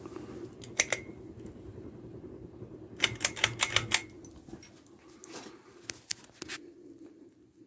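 1997 Harbor Breeze Cheshire ceiling fan running with a steady motor hum. Sharp clicks sound over it: two about a second in, a quick run of about eight around three to four seconds in, and a few fainter ones after.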